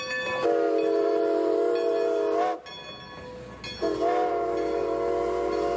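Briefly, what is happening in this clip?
A locomotive's multi-note chime horn blows three long blasts.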